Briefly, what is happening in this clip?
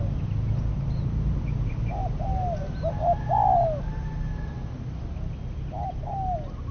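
Spotted doves cooing.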